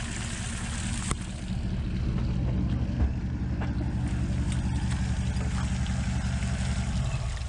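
Toyota LandCruiser engine running under load as the bogged vehicle drives out of a mud hole, building about one and a half seconds in and dropping away shortly before the end. A single sharp knock about a second in.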